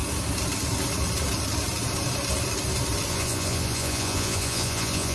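Vegetables sizzling in a frying pan over a gas burner, over a low steady hum, with a brief knock of cookware about a third of half a second in.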